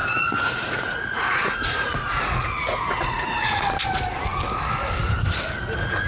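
A siren wailing slowly, its pitch falling over a few seconds and then rising again, cut off abruptly at the end. A sharp click sounds a little past halfway.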